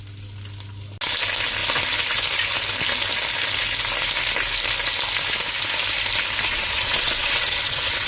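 Marinated Iberian pork ribs sizzling and crackling in hot olive oil at high heat in a large pot, searing so the ribs are sealed. The sizzle is quieter at first with only a couple of pieces in the pot. About a second in it jumps suddenly much louder, with a full pot of ribs frying in a dense, steady hiss with fine crackles.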